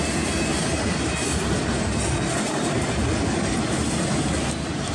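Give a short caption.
Double-stack intermodal container well cars of a freight train rolling past at speed: a steady rumble and clatter of steel wheels on the rails.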